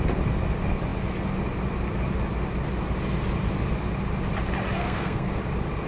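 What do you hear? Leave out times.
Boat diesel engines running steadily alongside each other, a constant low drone, with wind buffeting the microphone and water washing between the hulls.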